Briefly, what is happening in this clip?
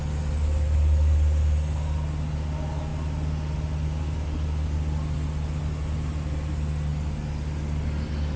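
Cessna 152's four-cylinder Lycoming engine and propeller droning steadily in flight, heard from inside the cabin.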